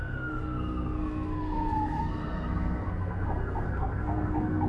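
Police car siren wailing: a tone rising and then slowly falling, twice, then switching to a fast yelp of about three sweeps a second for the last couple of seconds.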